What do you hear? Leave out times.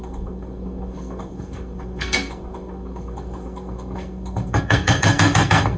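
Utensils clacking against a saucepan on the stove.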